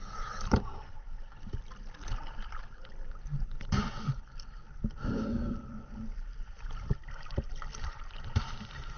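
Scuba diver breathing through a regulator underwater: exhaled bubbles gurgle in bursts every few seconds, with scattered sharp clicks between them.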